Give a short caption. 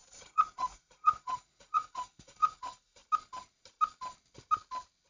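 Vintage Regula cuckoo clock calling the hour from its two bellows pipes.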